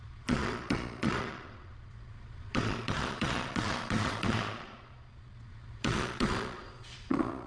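Hammer blows driving a bearing into its seat, struck on the bearing's outer ring: about a dozen sharp metallic strikes in quick groups of three, six, two and one, each ringing briefly.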